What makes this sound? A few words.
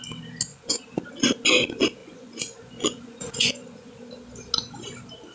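chewing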